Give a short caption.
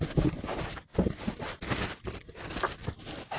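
Plastic wrapping crinkling and cardboard packaging rustling in irregular crackly strokes as a wrapped telescope tube is lifted out of its box and handled.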